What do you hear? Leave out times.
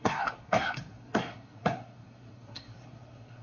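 A man coughing.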